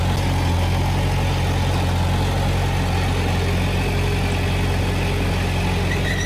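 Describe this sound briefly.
Small crawler bulldozer's diesel engine running steadily while the machine works, pushing loose soil.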